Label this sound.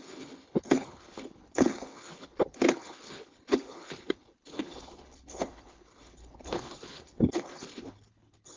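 flour scooping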